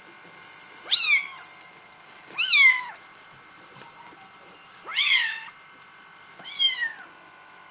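A Bengal kitten meowing four times, short high-pitched calls that each rise and then fall in pitch.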